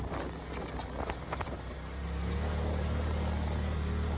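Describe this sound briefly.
Off-road ATV or side-by-side engine running under way, heard from on board.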